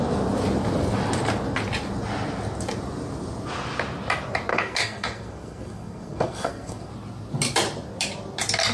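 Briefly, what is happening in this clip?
Sharp clicks and knocks of a metal T-wrench and parts being handled on a Stihl MS 660 chainsaw as it is taken apart.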